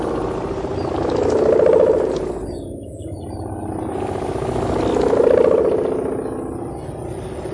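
Kite hummer (sendaren) of the 'mesin brujul' kind on a flying winged kite: its taut ribbon vibrates in the wind with a loud, engine-like droning hum. The hum swells and fades twice, loudest about one and a half seconds in and again past the middle.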